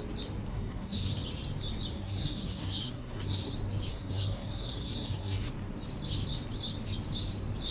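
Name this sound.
birds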